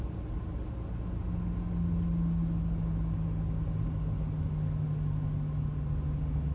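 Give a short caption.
Steady low road and engine rumble inside a moving car's cabin.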